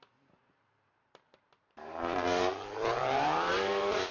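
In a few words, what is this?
car engine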